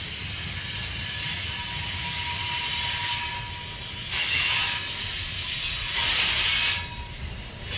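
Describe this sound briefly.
Freight train of covered hopper cars rolling past: a steady low rumble of steel wheels on rail.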